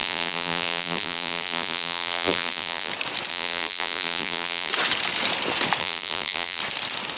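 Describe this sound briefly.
Small cook fire newly caught from a tinder bundle, its dry kindling burning with dense crackling and frequent sharp pops over a soft hiss.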